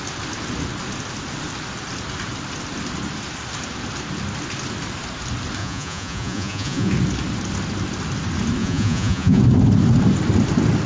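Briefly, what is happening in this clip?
Thunderstorm: steady rain falling, with low rolls of thunder coming and going.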